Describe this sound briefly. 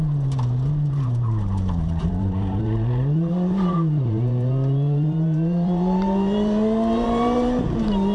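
Lotus Exige S engine heard from inside the cabin while driving.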